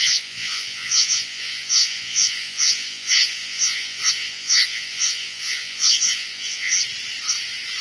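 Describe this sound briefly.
Night chorus of katydids, crickets and frogs.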